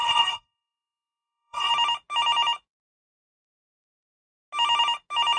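Old telephone ringing in double rings, ring-ring. There are three pairs of short rings, about three seconds apart.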